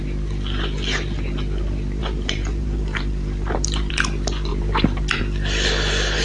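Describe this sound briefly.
Close-miked chewing of crisp deep-fried food.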